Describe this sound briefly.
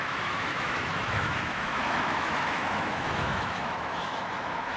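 Jet airliner engines running at taxi power.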